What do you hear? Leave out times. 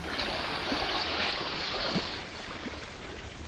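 A long, dense rushing and splashing noise of water.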